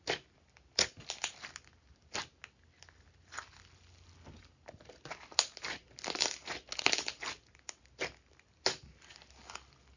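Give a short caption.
Hands squeezing, pressing and stretching glossy slime, making irregular clusters of sticky pops and crackles.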